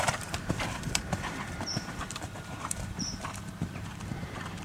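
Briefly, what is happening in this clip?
Hoofbeats of a ridden horse trotting on the soft surface of an outdoor dressage arena: dull, irregular thuds.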